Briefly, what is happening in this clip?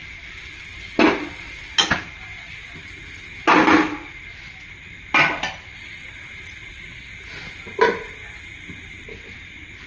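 Sweet corn vadas deep-frying in hot oil with a steady faint sizzle.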